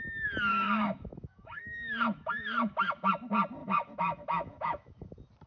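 Imitation elk bugle blown on a diaphragm mouth call through a full-size bugle tube: a long high whistle that breaks down into a low grunt about half a second in, followed by a run of about ten quick chuckles, roughly three a second.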